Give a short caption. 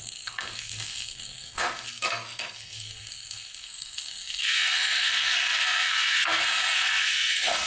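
Potato and jackfruit pieces frying in oil in a steel kadhai, sizzling while a metal spatula stirs and scrapes them against the pan.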